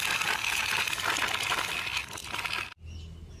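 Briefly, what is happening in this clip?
Small electric motors and plastic gears of toy RC construction vehicles whirring. A steady whine comes first.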